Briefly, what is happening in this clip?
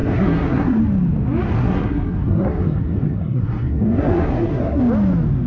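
A crowd of motorcycle engines running together in a steady rumble, with riders revving them over and over so the pitch climbs and falls.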